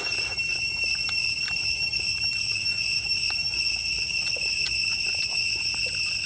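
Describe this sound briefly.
Insects calling in a steady, high-pitched drone that does not break, with a few faint short noises underneath.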